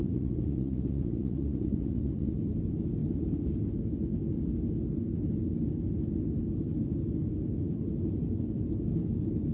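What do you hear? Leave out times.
Cabin noise of a Boeing 737-700 on its takeoff run, its CFM56-7B turbofans at takeoff thrust: a loud, steady, deep rumble with the rush of air over the airframe.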